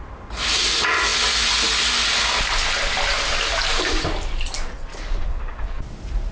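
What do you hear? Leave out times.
A dull thump.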